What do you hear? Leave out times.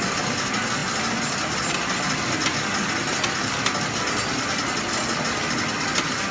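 Medal pusher game running with a steady mechanical din and many small metallic clicks of medals clinking.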